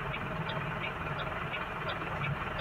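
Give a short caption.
Car interior at low speed: engine and road noise.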